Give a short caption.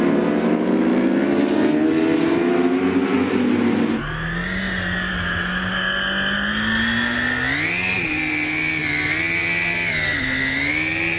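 Endurance-racing superbike engines at full speed.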